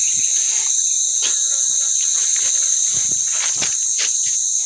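Steady high-pitched insect chorus, with scattered light knocks and scuffs of footsteps and handling on the wood.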